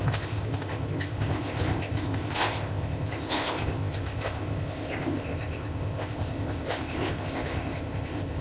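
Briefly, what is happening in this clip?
Steady low mechanical hum of commercial kitchen equipment, with scattered short rustles and knocks of paper bags and supplies being handled.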